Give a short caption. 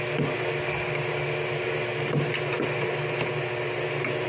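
A few short clicks and knocks as the refrigerator's defrost sensor is handled and fitted back into place.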